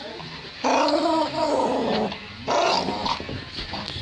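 Small dog growling in play while tugging at a stick held in a person's hand, a wavering growl lasting over a second, followed by a louder, short burst about three seconds in.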